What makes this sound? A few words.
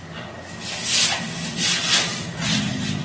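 voices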